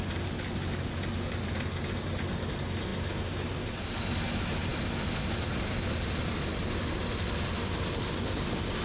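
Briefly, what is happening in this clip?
Combine harvester running and cutting a cereal crop: a steady diesel engine hum under the hiss and rattle of the header and threshing drum.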